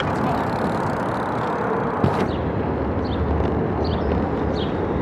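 Steady wind and road noise rushing over the camera's microphone while riding a bicycle, with a few faint clicks and a light knock about two seconds in.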